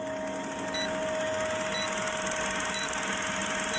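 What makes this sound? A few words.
film projector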